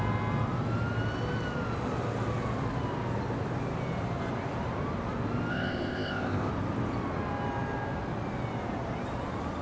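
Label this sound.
siren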